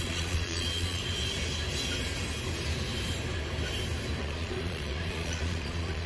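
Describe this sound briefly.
Covered hopper cars of a Union Pacific grain train rolling past, a steady rumble of steel wheels on rail.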